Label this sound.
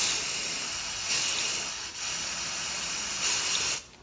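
spray can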